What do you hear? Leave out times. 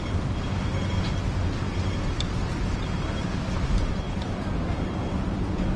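Typhoon-force wind and city traffic on a street: a steady rush of noise with a low rumble of wind buffeting the microphone.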